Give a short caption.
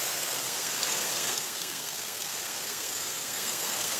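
Heavy monsoon rain pouring steadily onto dense foliage and palm leaves, a continuous loud hiss of falling water.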